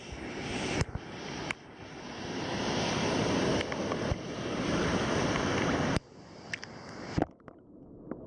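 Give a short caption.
Water sloshing and splashing at a waterproof camera held at the surface, turning to muffled rushing with the high end gone while the microphone is under water.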